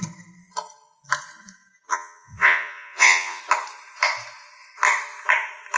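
Bubbles of a silicone pop-it fidget toy being pressed in one by one with a finger, each giving a sharp pop. There are about a dozen pops at roughly two a second.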